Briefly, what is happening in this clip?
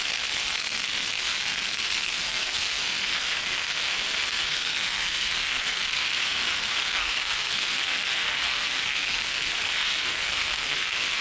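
Steady rushing wind noise with a crackling hiss, from air blowing over a camera mounted outside on the hood of a car driving an autocross course.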